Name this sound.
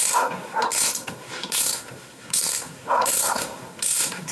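ratchet wrench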